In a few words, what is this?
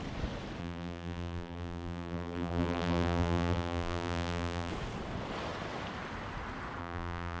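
surf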